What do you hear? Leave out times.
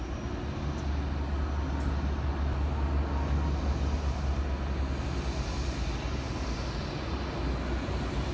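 Distant jet airliner engines on landing approach: a steady roar with a low rumble under it.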